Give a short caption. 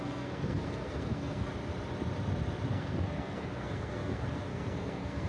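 Street traffic heard from a moving scooter: car and motorbike engines running and passing.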